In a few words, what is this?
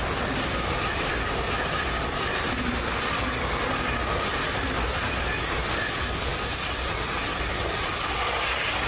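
train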